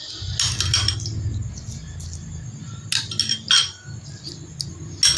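Metal spoon clinking against a cut-glass trifle bowl while spooning jelly onto the fruit layer, in three short clusters of light clinks, the loudest near the end.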